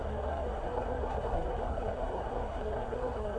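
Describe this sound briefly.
A car driving, heard inside the cabin as steady road and engine noise.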